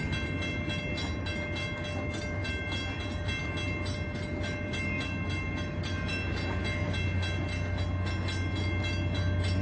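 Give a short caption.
Ringling Bros. and Barnum & Bailey circus train's silver passenger cars rolling steadily past a grade crossing.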